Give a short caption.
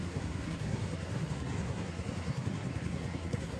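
Kubota combine harvester's diesel engine running steadily under load as it cuts and threshes rice.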